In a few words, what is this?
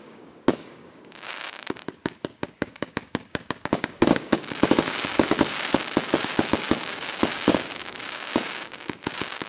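firework cake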